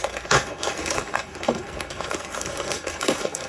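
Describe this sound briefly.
Clear plastic packaging crinkling and rustling as it is pulled open by hand.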